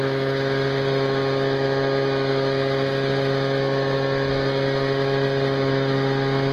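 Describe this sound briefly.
Leaf blower running at a steady, unchanging speed.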